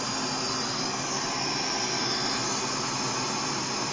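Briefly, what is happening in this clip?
A few light handling clicks.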